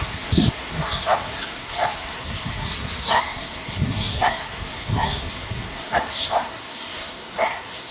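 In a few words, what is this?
dog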